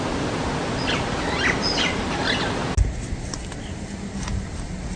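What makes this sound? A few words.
bird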